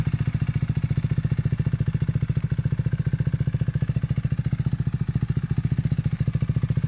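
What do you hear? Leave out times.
KTM 390 Duke's single-cylinder engine idling steadily through a Leo Vince slip-on exhaust with a de-catted Arrow mid pipe.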